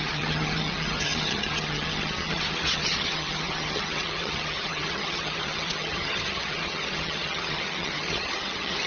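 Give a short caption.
Steady hiss with a low hum through most of it, and a few faint clicks and one dull knock of a long screwdriver working against the metal inside an opened scooter crankcase.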